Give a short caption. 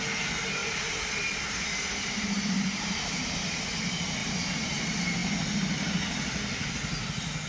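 Freightliner Class 66 diesel locomotive, an EMD two-stroke V12, hauling a container freight train past: the engine running under load and a long rake of container wagons rumbling and clattering over the rails.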